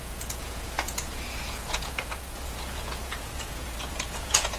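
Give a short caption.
Typing on a computer keyboard: irregular, scattered key clicks as a command is entered.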